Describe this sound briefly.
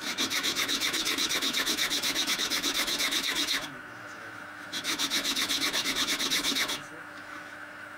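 Quick, dense rasping strokes of a fine hand tool cutting and shaping a small mother-of-pearl inlay piece on a wooden bench pin.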